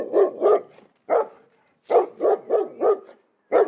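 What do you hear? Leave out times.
A dog barking.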